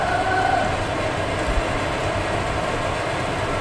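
A glass clinking, with a ring that fades away over about a second and a half. A light tap comes near the end.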